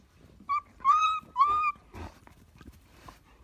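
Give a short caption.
Briard puppy whining.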